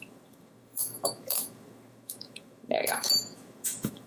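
Small glass clinks and clicks from a glass eyedropper and a small spray bottle being handled: a few light taps about a second in, then a louder clink with a short ring about three seconds in.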